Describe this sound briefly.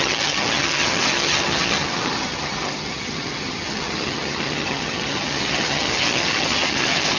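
Hornby Class 390 Pendolino model train running along the track: a steady whirring rumble of its motor and wheels on the rails, rising and falling a little in loudness.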